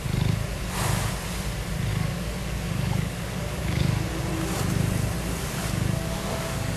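A tabby cat purring close to the microphone: a low rumble that swells and fades with each breath, about once a second. It is the contented purring of a cat in a good mood.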